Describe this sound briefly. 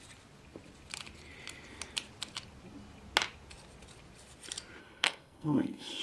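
Scattered sharp clicks and snaps of heavy-duty snips cutting through the plastic frames of OO gauge model tender chassis to free the wheelsets, with small plastic clicks as the parts are handled and set down.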